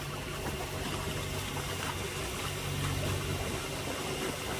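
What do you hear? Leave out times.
Boat engine running steadily under way on a lake, a low even hum over water and wind noise.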